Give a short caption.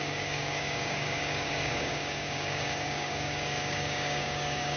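Pressure washer running: a steady pump-motor hum under the hiss of the water jet, used to wash dirt out of an AC outdoor unit.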